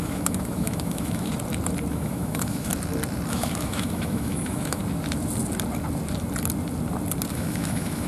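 Cats crunching dry kibble: scattered small, sharp crunches over a steady low rumble.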